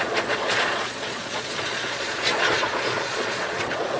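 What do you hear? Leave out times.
Pet grooming blower running, its air rushing out of a corrugated hose onto a cat's fur as a steady loud hiss, with frequent short surges in loudness.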